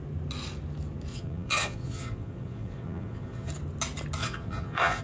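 A utensil scraping and clinking against a square nonstick frying pan as a rolled egg omelet is served out, a few short scrapes, then one sharp loud clink near the end.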